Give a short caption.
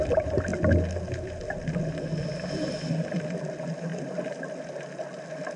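Scuba diver breathing through a regulator underwater: a hissing inhalation.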